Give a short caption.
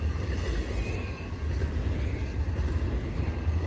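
Train cars rolling past: a loud, steady rumble with wheels clattering over the rails and a faint wheel squeal.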